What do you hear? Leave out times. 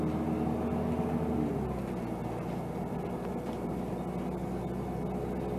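Volvo 7000A natural-gas articulated bus engine, heard from inside the passenger cabin while the bus is under way.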